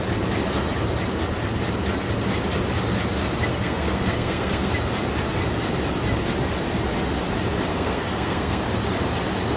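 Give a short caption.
Sulzer 6-62RTA two-stroke, six-cylinder main diesel engine of a container ship running at full speed: a loud, steady, fast mechanical clatter over a low drone.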